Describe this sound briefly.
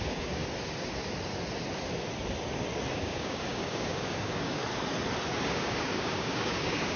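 Fast mountain river rushing over boulders in rapids, a steady, dense sound of whitewater.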